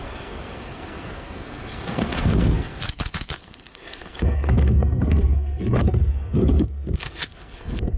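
Handling noise on a head-mounted action camera as an airsoft player moves and crouches: gear rattling and rustling with sharp clicks, and heavy rumbling knocks on the microphone. It starts after a steady hiss, about two seconds in, and grows denser from about halfway.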